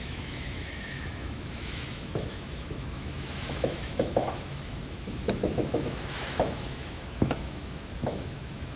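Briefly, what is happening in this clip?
Dry-erase marker drawing on a whiteboard.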